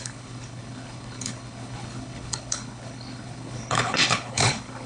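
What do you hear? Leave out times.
Small sharp clicks and ticks of a screwdriver working the screws that hold a heat-pipe heatsink onto a laptop graphics card.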